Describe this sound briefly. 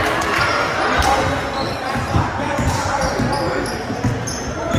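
Basketball dribbled on a hardwood gym floor during a game, with short high sneaker squeaks and players and spectators calling out indistinctly, echoing in a large gym.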